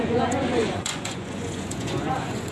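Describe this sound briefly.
People's voices talking over a steady hiss.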